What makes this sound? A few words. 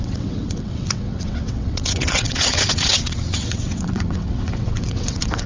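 plastic wrap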